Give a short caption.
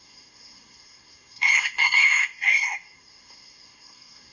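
Red junglefowl roosters crowing.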